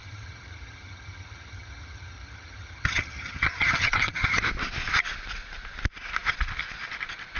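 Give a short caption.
Steady faint rush of a small river waterfall.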